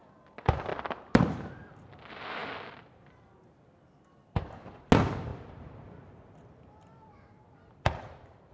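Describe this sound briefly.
Fireworks shells bursting: a series of sharp bangs, each trailing off.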